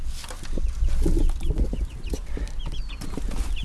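Young chickens peeping in short, repeated chirps, over rustling of plastic netting and chicken wire and dull knocks and bumps as a person crawls into the wooden run. The bumping is loudest about a second in.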